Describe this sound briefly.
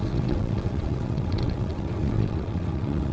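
A JR Hokkaido KiHa 40 diesel railcar standing at a platform with its engine idling steadily, a low even hum with a few light clicks and knocks scattered through it.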